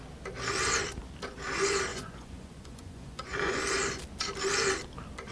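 Hand file draw-filing the edge of a scraper blade held in a vise: about one rasping stroke a second, six in all, with a short pause midway. The file is cutting the blade's square edge down to a 45-degree bevel.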